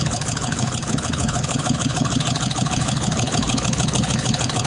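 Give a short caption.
Homemade Stirling engine with a rubber bellows running steadily, its moving parts making a fast, even mechanical clatter.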